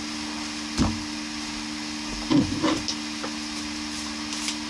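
A few faint knocks and taps of tarot cards being handled on a table: one sharp knock about a second in, then a short cluster of taps about two and a half seconds in. A steady low hum runs underneath.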